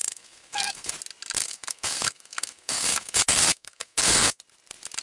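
Handling noise: a run of short scrapes and rustles, loudest in two bursts of about half a second each a little past the middle.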